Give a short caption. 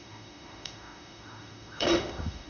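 A metal serving spoon knocking and scraping against a clay pot while scooping cooked rice.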